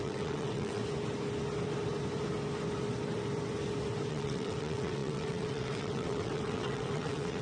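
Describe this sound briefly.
Steady drone of the barge's unloading machinery, a constant hum that does not change, over the continuous rushing rattle of cobblestones sliding down a steel chute.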